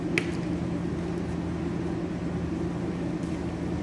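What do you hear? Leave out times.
Steady mechanical hum of room equipment.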